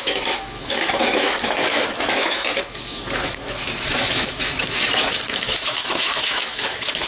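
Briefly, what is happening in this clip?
Rim of an upturned glass tumbler twisted and scraped against a ceramic plate through a layer of salt and sugar: a gritty grinding with small clinks of glass on the plate, going on throughout.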